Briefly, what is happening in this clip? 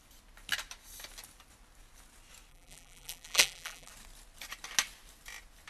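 Sharp metallic clicks and clacks from a jointed white metal pole being folded up by hand, with a handful of separate snaps.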